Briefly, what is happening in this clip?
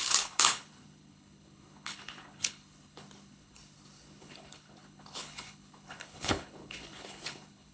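Sketchbook pages being handled and turned.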